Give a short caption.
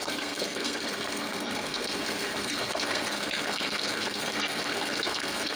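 Cornmeal-breaded catfish pieces frying in hot oil in a pan: a steady sizzle full of small crackling pops, growing a little louder as more pieces are laid in by hand.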